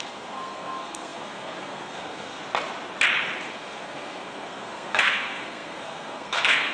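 Sharp clacks of billiard balls striking, from play on other tables, each with a short echo off the hall: a faint one about two and a half seconds in, then louder ones a second or two apart, the last a quick double.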